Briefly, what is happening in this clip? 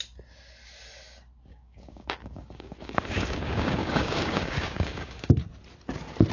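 Handling noise from the phone being moved and set up: a few light clicks.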